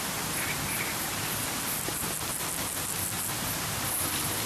Sunday in the open countryside
Sunday afternoon in the open countryside, airy and calm.